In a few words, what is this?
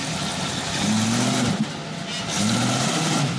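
truck engine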